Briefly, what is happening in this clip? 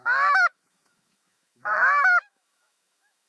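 Geese honking.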